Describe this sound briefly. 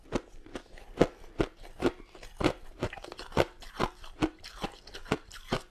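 Close-miked biting and chewing of white, snow-like frozen ice: a continuous run of rapid, crisp crunches.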